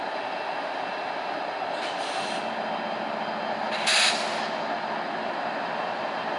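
Train cars rolling past on the rails with a steady rolling noise, a low steady tone joining about two and a half seconds in. A brief, loud burst of noise about four seconds in.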